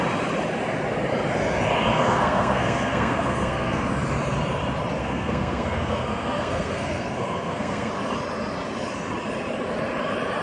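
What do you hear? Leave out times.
Jet airliner engines running: a steady rushing hum with a faint steady whine, swelling and easing a little.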